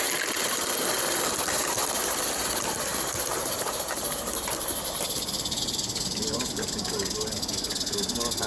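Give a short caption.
A small live-steam garden-railway locomotive and its train passing and drawing away.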